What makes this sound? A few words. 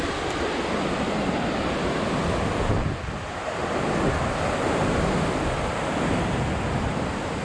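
wind noise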